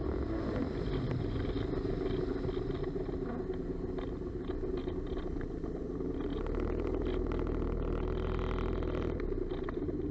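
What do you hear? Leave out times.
Yamaha Wave Raider 1100's three-cylinder two-stroke engine running steadily at speed under throttle.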